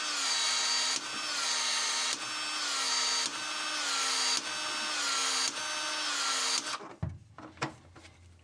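Cordless ProPEX expansion tool running through repeated expansion strokes, about one a second, widening a PEX pipe end and its expansion ring while the head rotates; the motor's pitch sags and recovers on each stroke. It stops about seven seconds in.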